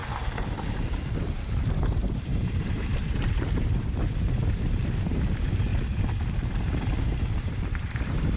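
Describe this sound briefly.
Wind buffeting the microphone of a bike-mounted or helmet camera on a moving mountain bike, with the rumble of the ride underneath.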